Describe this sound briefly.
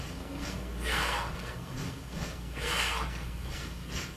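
A person breathing hard and rhythmically while doing jumping jacks.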